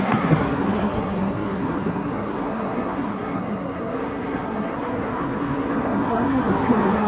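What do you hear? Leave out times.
Road traffic going by.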